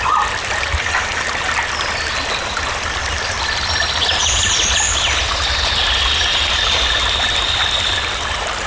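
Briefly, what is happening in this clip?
A river or stream flowing steadily, with birds calling over it.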